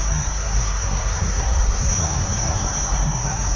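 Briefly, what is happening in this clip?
Insects chirring in a steady high-pitched drone over a continuous low rumble.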